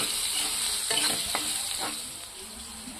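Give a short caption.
Sliced onions, coconut pieces, dried red chillies and curry leaves sizzling in hot oil in a pan, with a spatula stirring and scraping through them.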